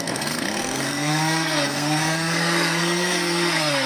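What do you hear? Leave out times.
Mitsubishi TBE24 brush cutter's 24cc two-stroke engine, revved by hand at the carburetor.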